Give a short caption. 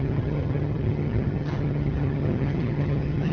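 Container freight train hauled by Class 90 electric and Class 66 locomotives passing close by: a steady low rumble.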